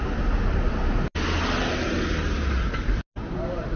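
City street ambience: steady traffic noise with a low rumble. It drops out completely twice, very briefly, at edit cuts, about a second in and near the end.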